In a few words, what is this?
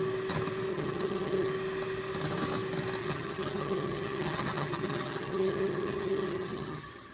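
hand mixer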